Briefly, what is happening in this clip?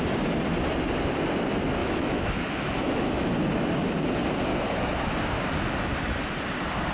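Pacific Ocean surf washing in on a broad sandy beach, a steady wash of noise with wind buffeting the microphone.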